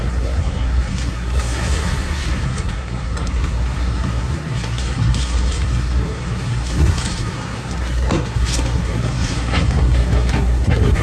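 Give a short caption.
Steady, deep diesel engine rumble from a Shannon-class lifeboat and its launch tractor as the boat is pushed off its carriage into the sea.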